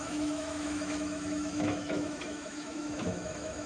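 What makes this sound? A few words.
machine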